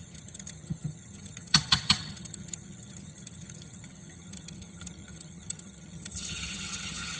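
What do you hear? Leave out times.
Green onion pancake batter frying in oil in a nonstick skillet.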